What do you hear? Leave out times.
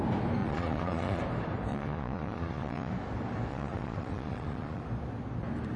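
Street traffic.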